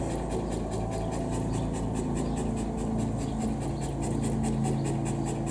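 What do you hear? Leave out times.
Dogs play-fighting.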